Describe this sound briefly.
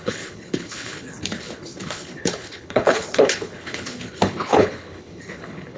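A measuring scoop scraping and knocking against a mixing bowl as thick brownie batter is scooped out and wiped off. It is a run of short scrapes and clinks.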